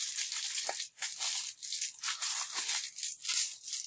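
Plastic packaging crinkling and crackling in irregular bursts as a boxed collectible model is worked out of it, with one sharp plastic snap about three seconds in.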